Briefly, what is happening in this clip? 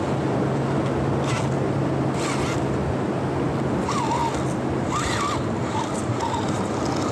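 Small electric RC rock crawler driving through shallow water over ice.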